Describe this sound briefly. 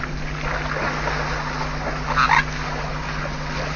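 Waterhole ambience.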